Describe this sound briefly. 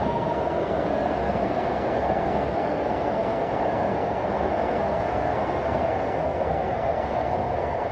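Shanghai Metro Line 10 10A02-type train pulling out of the station.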